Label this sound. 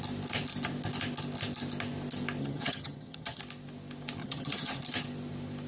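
lock picking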